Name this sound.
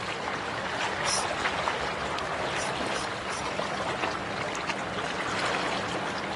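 water lapping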